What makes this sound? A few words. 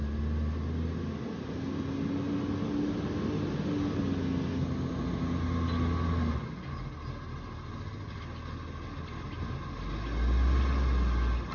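garbage truck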